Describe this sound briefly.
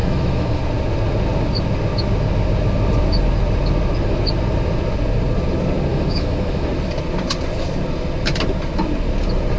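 Truck engine running steadily, heard from inside the cab as a loud, even low rumble.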